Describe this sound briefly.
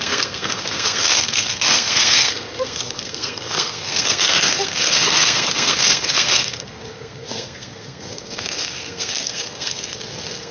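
Dry fallen leaves rustling and crunching in irregular bursts as a hen scratches and forages through the leaf litter.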